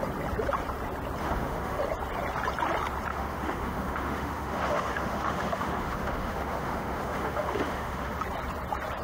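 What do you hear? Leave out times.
Calm sea water lapping and gurgling against shoreline rocks: a steady watery wash with scattered small splashes.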